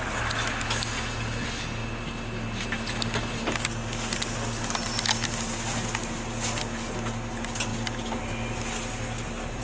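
Diesel engine of a 2001 New Flyer D40LF city bus idling while the bus stands still, heard from inside the cabin: a steady low hum with a slight even pulse, and scattered light rattles and clicks.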